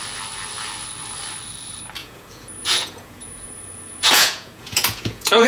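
Hex driver turning the small screw that secures the rear drive cup's pin on a Traxxas Sledge differential output: a steady scraping for about two seconds, then a few short rattles and clicks of metal parts being handled, the loudest about three-quarters of the way through.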